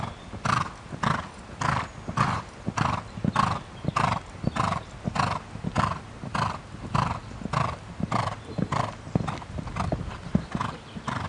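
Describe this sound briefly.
Horse cantering on arena sand.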